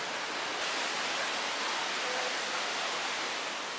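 Steady rushing hiss of falling water from a waterfall, a little louder from about a second in.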